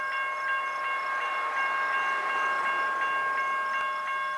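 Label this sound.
crossing bell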